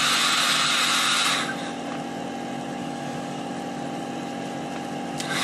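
Hair dryer with a diffuser attachment running on low airflow, a steady motor hum and rush of air, used for pixie diffusing curly hair. It drops and turns duller about one and a half seconds in, then comes back up near the end.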